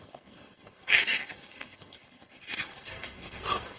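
A person's hard exhalations with voiced grunts from the effort of skipping rope, three short bursts: a loud one about a second in and two softer ones near three seconds and near the end.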